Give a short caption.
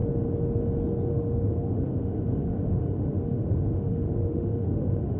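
Steady cabin noise inside a Boeing 737-700 airliner in flight. Its CFM56-7 engines and the airflow make a constant low rush, with a steady hum on one tone.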